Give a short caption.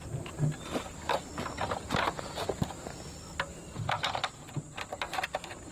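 Irregular clicks, knocks and light clatter of camping gear being handled and put together, likely the parts of a camp table being assembled, over a steady high-pitched tone.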